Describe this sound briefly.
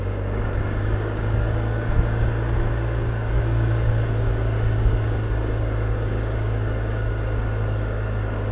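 BMW R1250 RT's boxer twin engine running steadily while the motorcycle cruises at low speed, heard from the rider's seat as a deep, steady hum.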